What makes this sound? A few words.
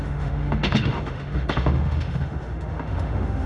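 boat gear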